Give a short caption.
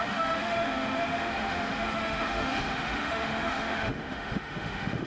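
Munich S-Bahn class 423 electric multiple unit pulling into the platform and slowing, with a steady whine of several held tones from its traction electrics over rail running noise.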